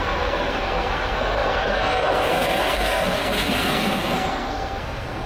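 Narrowboat engine running while water rushes and churns between the hull and the concrete canal bank. The rushing swells about halfway through, then eases.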